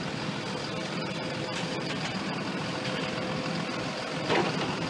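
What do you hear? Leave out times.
Caterpillar bulldozer's diesel engine running steadily at idle.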